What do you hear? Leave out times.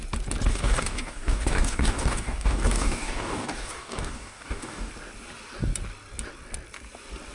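Mountain bike descending a rough trail: tyres clattering over dirt and rock, with the chain and frame rattling.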